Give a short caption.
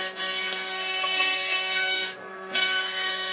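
Hitachi combination woodworking machine running with pine boards fed through its thickness planer: a steady motor hum under the loud hiss of the cutterhead shaving wood, which falls back to the bare hum in several short gaps between boards.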